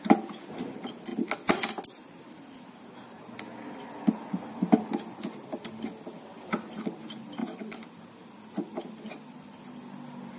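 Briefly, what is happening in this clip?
Irregular sharp metallic clicks and taps, in clusters, some with a brief high ping, from a hand tool and the slack steel strings as work goes on at the nut of a Fender Stratocaster neck.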